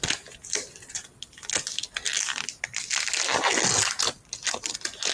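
Foil wrapper of a Pokémon trading card booster pack crinkling and tearing as it is pulled open by hand, in quick sharp crackles that grow denser and louder from about two and a half seconds in.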